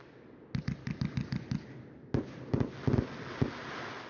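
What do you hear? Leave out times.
A 309-shot consumer firework cake (Corona Liquidator) firing.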